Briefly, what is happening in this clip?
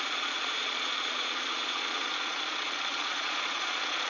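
Boeing-Stearman Model 75 biplane's radial engine running steadily in flight, mixed with a constant rush of air over the wing-mounted camera.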